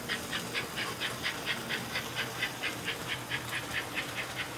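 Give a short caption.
American Flyer S-gauge Northern steam locomotive running on its track, its smoke-and-chuff unit giving a fast, steady rhythm of hissing chuffs over the electric motor's hum.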